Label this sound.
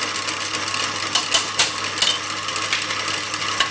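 drill press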